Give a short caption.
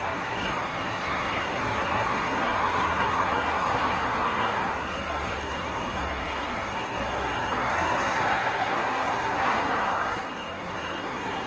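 Heavy construction machinery running steadily, with a low engine hum under a broad mechanical drone, and a warning alarm beeping in an even, continuous series.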